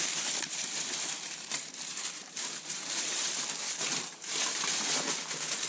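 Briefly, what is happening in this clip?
Black plastic rubbish bags rustling and crinkling as gloved hands rummage through rubbish.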